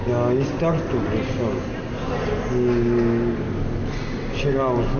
Tallinn, Oleviste kirik
foyer of Oleviste (Olai) church, man talking in russian, sounds of mass in the background